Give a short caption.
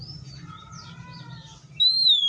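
Oriental magpie-robin singing: two loud runs of rapid, varied whistled notes.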